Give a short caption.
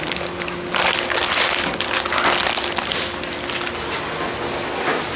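Kitchen work sounds.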